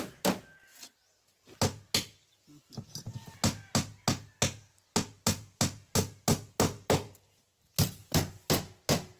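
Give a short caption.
Hammer driving nails through plywood panels onto a wooden boat hull.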